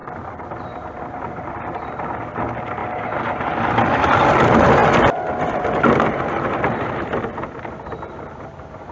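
Electric Tamiya CC-01 Volkswagen Amarok RC truck driving over dirt and dry leaves: motor and gear whine with tyre crunch, growing louder as it comes close, loudest as it passes about four and a half seconds in, then fading away. One sharp knock just after it passes.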